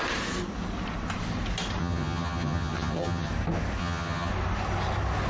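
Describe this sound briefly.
Steady background noise with several sharp clicks and knocks.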